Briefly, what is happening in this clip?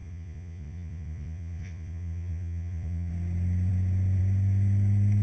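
Car engine heard from inside the cabin while driving.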